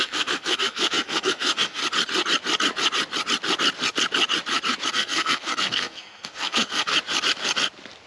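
Small hand saw cutting into a persimmon log in quick, even back-and-forth strokes, sawing a shallow ring around it to mark where the mallet's handle will be. The strokes pause briefly about six seconds in, resume, and stop shortly before the end.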